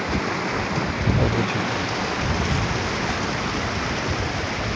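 Steady rushing of a small hillside stream, an even water noise.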